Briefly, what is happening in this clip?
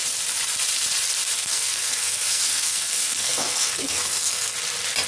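Chopped onions sizzling in hot oil with cumin seeds in a metal kadai, stirred with a spatula. A steady high hiss.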